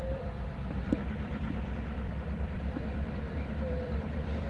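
Canadian Pacific diesel locomotives working in a rail yard: a steady low engine rumble, with a thin wavering squeal over it and a single sharp click about a second in.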